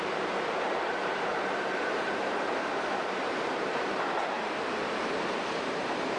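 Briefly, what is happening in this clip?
R42 New York subway train running past on the far station track, with a steady rumble and clatter of wheels on the rails.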